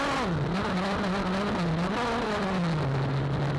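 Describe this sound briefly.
Gas RC boat's two-stroke engine with a tuned pipe running loud at high revs, its pitch rising and falling with the throttle, over the rush of water spray.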